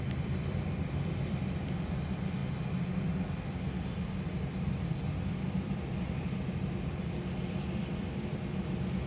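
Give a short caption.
Steady low diesel drone of Union Pacific diesel-electric locomotives working a freight train across a trestle, with traffic noise underneath.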